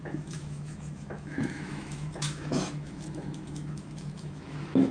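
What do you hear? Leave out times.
Scattered light taps and rustles of fish pieces being handled and set into an aluminium foil tray.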